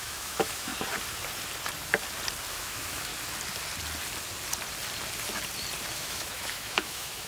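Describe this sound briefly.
Braised monkfish, bean sprouts and sauce sizzling on a large steel tray.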